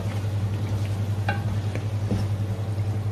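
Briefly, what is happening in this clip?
Wooden spatula stirring potatoes and peas in masala in an aluminium pot.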